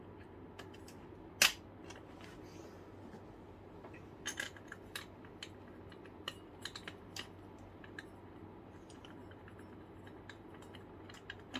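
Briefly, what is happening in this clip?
Scattered light clicks and metallic knocks of a stainless steel shield bowl and plastic fuel-filter parts being handled and seated together by hand.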